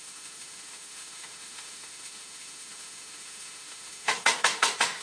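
Frozen diced peppers and onions sizzling steadily in a very hot nonstick frying pan as they are stirred. Near the end, a quick run of about six sharp knocks as the spatula strikes and scrapes the pan.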